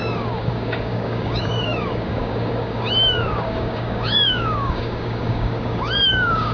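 Newborn kitten mewing over and over: six high, thin mews about a second and a half apart, each rising then falling in pitch, louder in the second half. These are a young kitten's isolation cries, the calls that bring the mother cat to it.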